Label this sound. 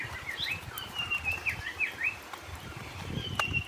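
bird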